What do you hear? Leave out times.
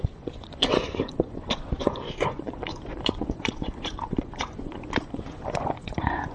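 A person biting and chewing soft, sauce-soaked blood sausage, with a dense, irregular run of wet mouth smacks and clicks.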